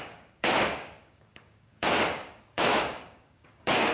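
Five pistol shots from a Rock Island Armory Tac Ultra FS HC, fired at irregular spacing from about half a second to a second and a half apart. Each shot echoes and dies away in the indoor range.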